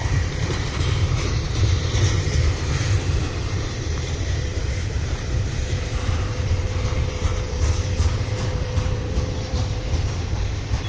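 Intermodal freight train climbing a mountain grade: a steady, heavy low rumble that carries on without a break. A faint thin whine holds for a few seconds just past the middle.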